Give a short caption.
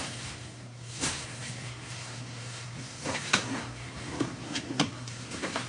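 Rustling and handling of a padded winter jacket and a backpack as they are taken from a closet and put on, with a few scattered knocks, over a faint steady low hum.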